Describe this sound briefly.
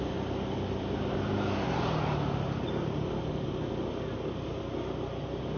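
Motor scooter running steadily on the move, with road and wind noise and the surrounding street traffic.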